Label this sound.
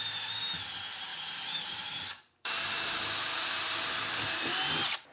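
cordless drill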